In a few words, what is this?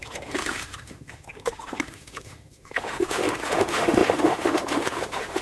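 mud squelching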